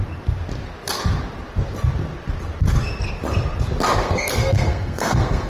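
Badminton rally: rackets striking the shuttlecock, a sharp hit roughly every second, over the players' footwork on the court floor.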